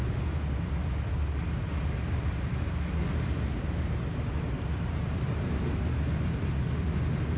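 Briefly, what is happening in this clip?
Cars of a long Canadian Pacific freight train rolling past: steel wheels on rail, making a steady, mostly low sound.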